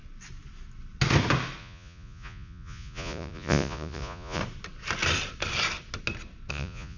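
Hand tools clunking down on a stainless-steel workbench, with a loud thunk about a second in, followed by clicks, knocks and scraping as pliers work at the heat sinks on a circuit board.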